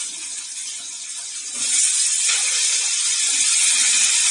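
Raw potato pieces dropped into hot oil in a kadai, sizzling with a steady hiss; the sizzle grows louder about two seconds in as more pieces go in.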